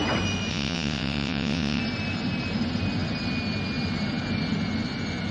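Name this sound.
jet engine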